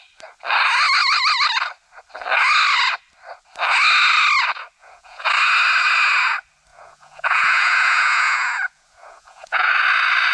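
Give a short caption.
Raccoon brawl call.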